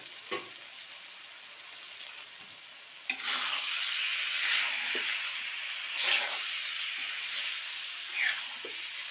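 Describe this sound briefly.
A few light clinks of metal cookware.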